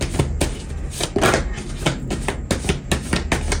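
A tarot deck being shuffled by hand: a rapid, irregular crackle of cards riffling and slapping together, with one louder snap about one and a half seconds in.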